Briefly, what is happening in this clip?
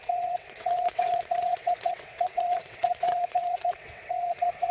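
Morse code (CW) tones from a small QRP shortwave transceiver, keyed in dots and dashes over steady band hiss, at two slightly different pitches as signals are exchanged in a contact.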